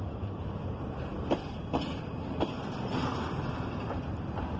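Double-stack intermodal well cars of a freight train rolling past at close range: a steady rumble and rush of steel wheels on rail, with a few sharp clacks between about a second and a half and two and a half seconds in.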